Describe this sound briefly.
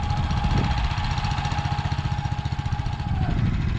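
Motor Sich walk-behind tractor engine running under load while ploughing, with a fast, even firing beat.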